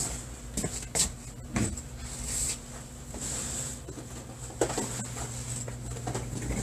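Chalk writing on a blackboard: irregular short taps and scratches as the chalk strikes and drags across the board.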